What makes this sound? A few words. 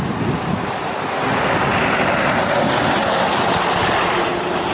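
vehicle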